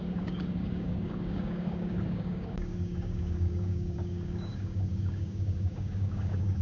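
Bow-mounted electric trolling motor running against the current, a steady hum that drops lower in pitch about four and a half seconds in, over water and wind noise.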